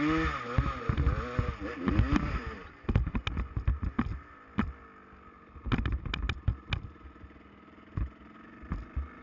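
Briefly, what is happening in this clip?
Dirt bike engine heard on board, revving up and down as the bike is ridden over rough ground, with frequent knocks and rattles from the bike jolting over bumps.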